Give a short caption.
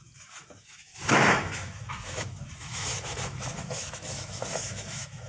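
Tissue paper wiping and rubbing inside a plastic scooter air-filter housing, a faint rustling.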